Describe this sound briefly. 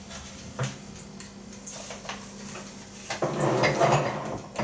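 Dishes and kitchenware clattering and knocking in several short bursts as things are rummaged through and moved about, over a faint steady hum.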